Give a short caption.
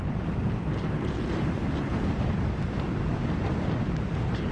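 Heavy wind buffeting on the microphone of a handlebar-mounted camera on a moving bicycle, mixed with the hiss of tyres on wet asphalt. It is a loud, steady rush with no engine note, with a few brief stronger gusts.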